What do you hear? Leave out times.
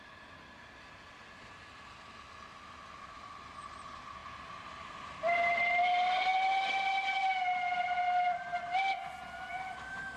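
SNCF 141 R 1126 steam locomotive approaching with its train, its running noise growing steadily louder.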